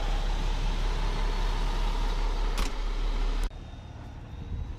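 Loud road and wind noise of a vehicle driving, with a heavy low rumble. It cuts off abruptly nearly three and a half seconds in, giving way to a quieter low rumble.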